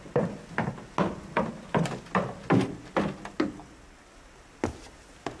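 A run of sharp knocks on a hard surface, about two or three a second for some four seconds, then two more, further apart, near the end.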